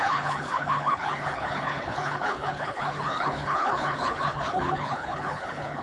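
Close mouth sounds of a man eating instant fried noodles and rice by hand: continuous wet chewing and lip-smacking.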